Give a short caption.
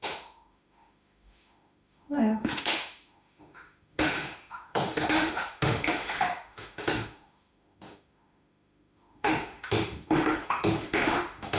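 Kitchen clatter while cooking: a metal spoon knocking and scraping in a stainless steel soup pot, and jars and utensils being handled, in irregular runs of clicks with short pauses.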